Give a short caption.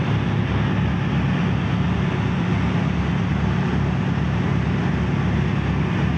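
Tugboat's diesel engines running with a loud, steady low drone.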